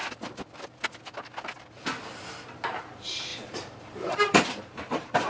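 Wooden shelf boards and frame pieces knocking and clattering as a pine shelving unit is taken apart by hand. The knocks come in a rapid, uneven run, with louder ones near the end.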